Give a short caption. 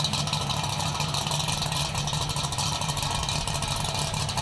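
Fox-body Ford Mustang drag car's engine idling steadily and loud on the strip.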